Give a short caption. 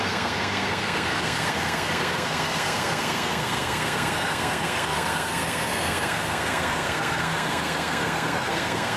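Caterpillar 657 twin-engine scrapers and a push dozer working hard together while loading in a cut: a dense, steady drone of heavy diesel engines under load.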